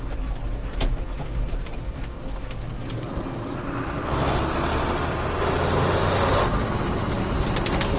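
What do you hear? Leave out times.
Case CS 150 tractor's diesel engine running steadily under way, heard from inside the cab with scattered rattles and clicks.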